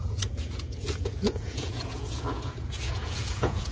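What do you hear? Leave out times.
Light clicks and rustling of gloved hands working the plastic wiring connectors and fuel-rail parts of an engine bay.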